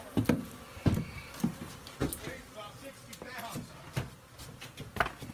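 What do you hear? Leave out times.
Irregular knocks and thumps on a wooden plywood floor during work at a cut-open floor cavity.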